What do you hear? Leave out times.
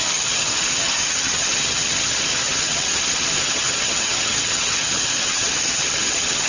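Lego Technic motor driving a plastic gear train of 12- and 36-tooth gears, giving a steady whirring hiss with a faint low hum underneath.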